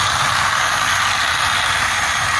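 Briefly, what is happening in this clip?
Battery-powered toy train running on a plastic track, its small motor and wheels making a steady whirring rattle.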